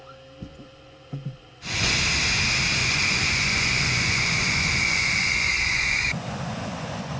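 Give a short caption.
MiG-31 jet on the ground with its twin turbofan engines running.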